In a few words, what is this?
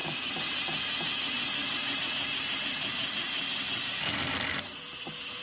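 impact wrench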